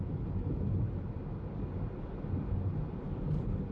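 Road and suspension noise inside a Lexus RX F Sport's cabin as it drives over a rough, bumpy road in normal suspension mode: a steady low rumble.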